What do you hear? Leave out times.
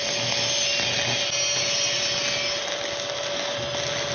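Stick (shielded metal arc) welding: the electrode's arc crackling and sizzling steadily as a rebar anchor is welded to a steel rafter, with a steady hum underneath.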